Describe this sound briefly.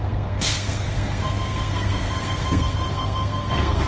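Tangara train's passenger doors closing.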